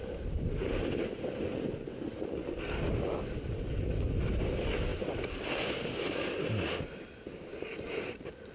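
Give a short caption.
Skis hissing and scraping over bumpy snow, with wind buffeting the camera microphone.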